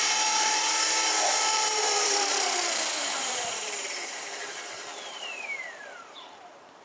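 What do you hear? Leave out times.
KDS 450 SV electric RC helicopter's brushless motor and rotor running with a steady, high whine.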